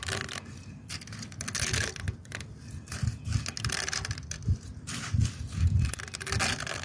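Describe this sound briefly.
Metal slotted spatula scraping against a stainless steel pot and prodding dry spaghetti, the stiff strands rattling and clicking against the rim.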